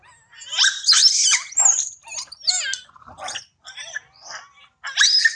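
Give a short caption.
Long-tailed macaque screaming.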